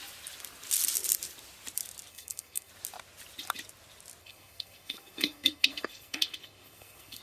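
Cast net being handled on grass: irregular rustles and crackles of the mesh as small fish are worked out of it, with a sharp click right at the start and a quick cluster of short rustles a little past halfway.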